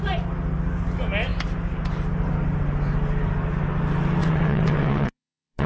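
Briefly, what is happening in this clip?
Spectators' and players' voices over a steady low hum.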